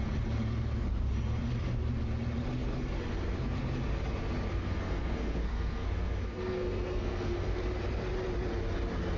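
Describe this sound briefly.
Diesel engine of a Sherp all-terrain vehicle running steadily under load while driving, its pitch shifting now and then with engine speed.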